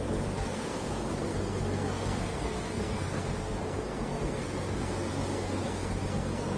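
Fishing boat under way through choppy seas: a steady low engine drone beneath a loud, even wash of wind and water noise.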